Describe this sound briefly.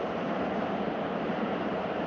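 Running noise of a Tobu 9050 series train between stations in the subway tunnel, heard from inside the car: a loud, steady rumble of wheels on rail.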